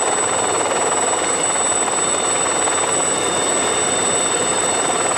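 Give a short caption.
Helicopter cabin noise: a steady engine-and-rotor rush with a high turbine whine.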